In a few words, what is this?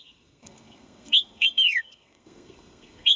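bulbul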